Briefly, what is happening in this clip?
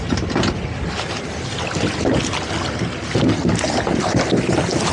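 Wind buffeting the microphone and water slapping against the hull of a small outboard boat on open water, in uneven gusts and knocks.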